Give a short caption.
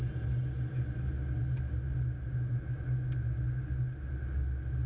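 Steady low rumble of a Boeing 777-200ER flight deck in descent: airflow and engine noise heard from inside the cockpit.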